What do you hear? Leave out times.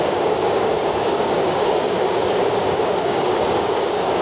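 Steady rush of river water spilling over a low weir and running through the shallows.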